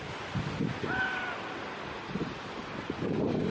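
Wind buffeting the microphone in irregular gusts, with a single short bird call about half a second in.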